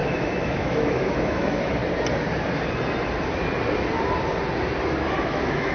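Steady shopping-mall background noise, a low even rumble with distant voices, and one faint click about one and a half seconds in.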